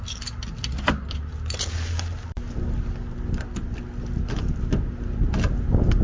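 A ring of keys jangling and clicking as a key turns in a door deadbolt, then, after a cut, as a key works a car door lock and the door handle is pulled, with sharp clicks of lock and latch.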